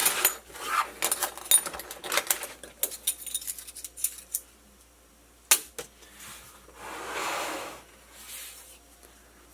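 Metal hub spacers and washers clinking together as they are gathered up by hand from a table: a quick run of light metallic clicks over the first three seconds. Later there is a single knock and a second-long soft rustling noise.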